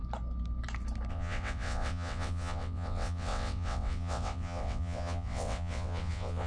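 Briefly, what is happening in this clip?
Jindo-mix dog eating wet food from a stainless steel bowl: rapid wet chewing and smacking with a few short pauses, over a faint steady hum.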